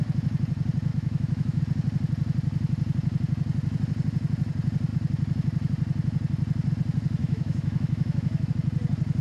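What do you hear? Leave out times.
2013 Can-Am Spyder RS-S's Rotax V-twin idling steadily through a Two Brothers Racing dual slip-on exhaust.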